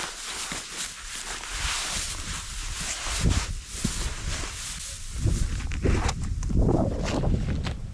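Footsteps and rustling through grass and dry vegetation, with wind buffeting the microphone in uneven low rumbles. There are two short knocks about three and a half seconds in, and the rustling gets louder toward the end.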